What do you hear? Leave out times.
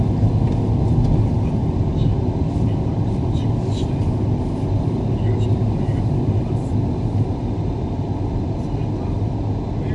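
Steady road noise heard inside a moving car at expressway speed: a low rumble of tyres and engine.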